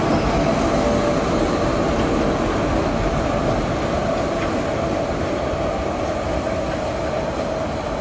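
Two-car electric tram set running along the track and moving away, a steady rolling rumble with a held humming tone, fading gradually.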